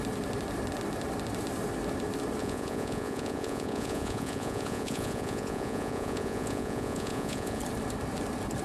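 Steady cabin noise of a vehicle driving on a snow-covered road: an even, low engine and tyre rumble with a faint hum and a few faint ticks.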